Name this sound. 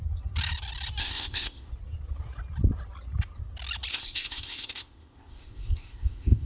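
bird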